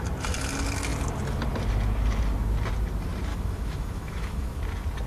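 Biting into and chewing a crunchy beer-battered fried fish fillet, with faint crackly crunches that are densest about half a second in, over a low steady rumble.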